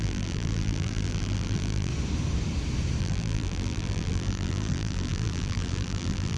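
Steady rushing of a fast, high river current, heaviest in the low end.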